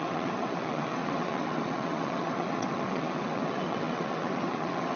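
Parked fire trucks' diesel engines running steadily: a loud, constant drone with a low hum that does not change.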